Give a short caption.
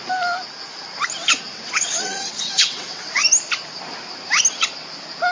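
Forest ambience: a steady high insect drone, with short hooked chirping calls repeated now and then, and scattered sharp clicks and rustles.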